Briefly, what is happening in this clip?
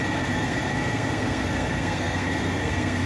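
Steady drone of industrial plant machinery: a constant low hum with a thin high whine above it, unchanging.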